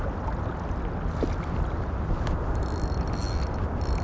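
River water running steadily around the wading angler. About three seconds in, a spinning reel is cranked in two short spells, a high whirring with a brief pause between them.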